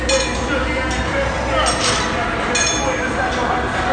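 Metal gym equipment clinking as a cable machine is worked: about three sharp metallic clinks with a short ring, over a steady low hum and background voices.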